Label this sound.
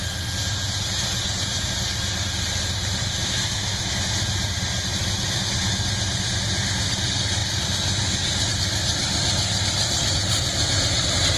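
diesel locomotive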